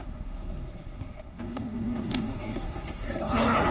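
Players' voices calling across an outdoor cricket ground, faint at first and growing louder near the end, over low background noise, with a short steady hum midway.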